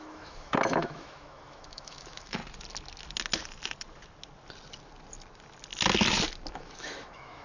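Bison ribs being broken apart and cut with a knife: three loud cracks of bone, the last and loudest about two-thirds of the way through.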